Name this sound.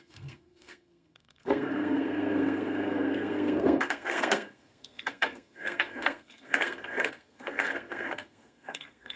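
garage door opener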